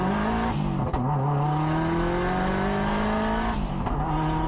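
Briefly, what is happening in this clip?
Turbocharged all-wheel-drive Mazda Miata's engine accelerating hard, heard from inside the cabin.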